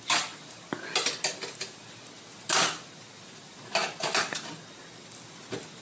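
Makeup items clicking and clattering against the metal-mesh trays of a vanity drawer as a toddler's hands rummage through them, in scattered light knocks with the loudest a little under two and a half seconds in.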